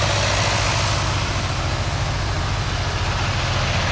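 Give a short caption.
Tractors driving past one after another, their engines running steadily.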